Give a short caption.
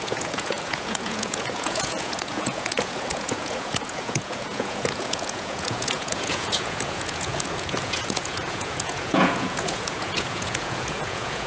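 Light rain pattering on fallen leaves and wood: a dense, irregular run of small ticks and drips over a soft hiss.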